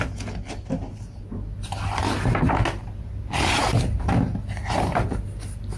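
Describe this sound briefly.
Pages of a paper picture book being turned by hand: several soft rustles and flaps of paper.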